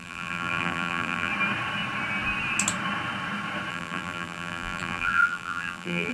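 Kenwood TS-870 HF transceiver's receiver audio, a steady hiss of band noise with faint snatches of off-tune signals as it is tuned down through the 40-metre band. A brief stronger signal snatch comes near the end, and a single mouse click about three seconds in.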